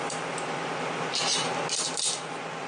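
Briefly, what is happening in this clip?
Metal clinks and clicks as the metal bar and its screws are handled and fastened back onto a Braillo magnet rack with a hand tool. The clinks are scattered and come mostly in the first two-thirds. A steady hum runs underneath.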